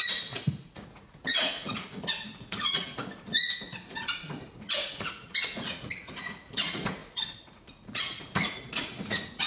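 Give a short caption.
Tubing cutter worked back and forth around a baseboard heater's copper pipe.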